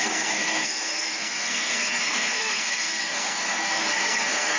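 Large sawmill band saw running: a steady, loud hiss with a thin, constant high whine.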